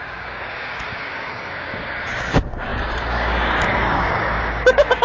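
A car driving past on the street, its tyre and engine noise growing louder to a peak about three seconds in and then fading. There is a single sharp knock about two seconds in, and quick bursts of laughter near the end.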